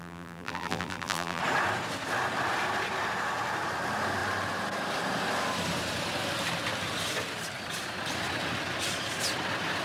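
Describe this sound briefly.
Heavy truck's diesel engine running hard.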